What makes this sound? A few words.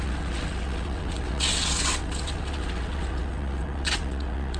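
machine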